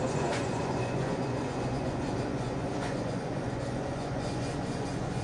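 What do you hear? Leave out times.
Steady, loud machine drone filling the butcher shop.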